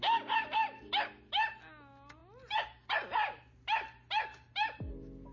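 Goldendoodle puppy barking in high, sharp yaps, about eleven in all, in two quick runs with a short gap a couple of seconds in.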